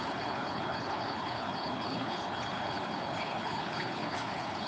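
Steady outdoor background noise, an even hiss and rumble with no single clear source, with a faint steady high tone and a few faint short high ticks.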